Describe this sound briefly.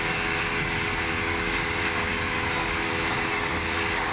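Suzuki motorcycle engine heard from on board, pulling hard up through the gears.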